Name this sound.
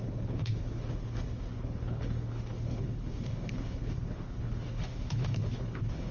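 trading cards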